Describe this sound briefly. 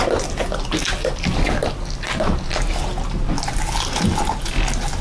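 A German Shepherd mix chewing, licking and gnawing at a piece of raw monkfish, making irregular wet smacks and clicks of its mouth and teeth.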